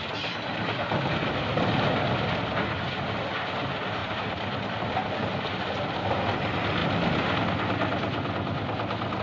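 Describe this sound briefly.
Large belt-driven drum wood crusher running and shredding scrap timber: a continuous loud grinding din with occasional sharp cracks as pieces break, over a wheel loader's diesel engine running.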